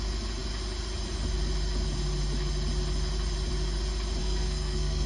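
Mercruiser inboard engine idling roughly and barely staying running, its low engine note sagging early and then steadying. Its Thunderbolt ignition is firing through a wide-gapped inline spark tester, and the owner believes its weak spark is why it runs so rough.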